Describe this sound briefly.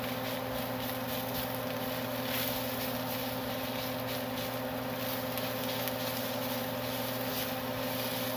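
A steady mechanical hum with several constant low tones under an even rushing noise and faint crackling, unchanging throughout.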